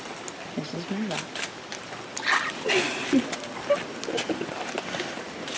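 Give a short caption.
Footsteps on a rocky trail: irregular scuffs and knocks of shoes on stone and gravel.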